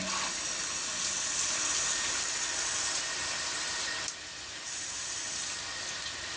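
Steady hiss of water spraying from a Delta IN2ITION shower head onto tile. The spray drops in level briefly about two thirds of the way through, then carries on.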